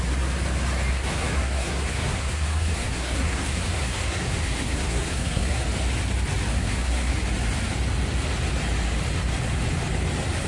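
Street traffic on rain-wet asphalt: tyres hissing through the water and car engines passing, over a steady low rumble. A motorcycle engine comes through near the end.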